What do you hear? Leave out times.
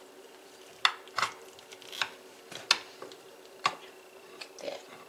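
Metal serving spoon clinking and scraping against a glass baking dish and plate while pot pie is scooped and served.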